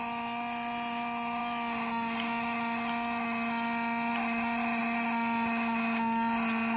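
Twin tiny 6 mm electric motors of a small RC boat whining at a steady pitch, with a brief rise in pitch near the end.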